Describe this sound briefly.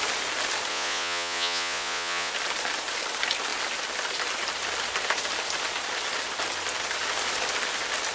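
Steady rain falling on tree leaves.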